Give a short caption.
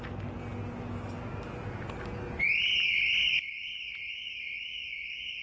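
Car alarm going off, set off by someone coming close to a parked car.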